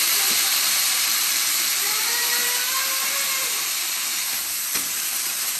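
Ground beef on a wrap flatbread sizzling steadily on the hot plate of a Ninja Woodfire grill, freshly turned over to brown the other side. A faint wavering squeak comes around the middle, and there is a single sharp click near the end.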